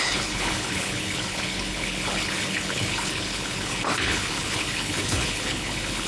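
Kitchen cooking noise: a steady hiss from covered pots on a gas stove, broken by a few sharp knocks, the loudest a close pair about four seconds in.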